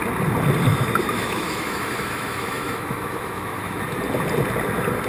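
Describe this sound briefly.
Scuba diver breathing through a regulator underwater.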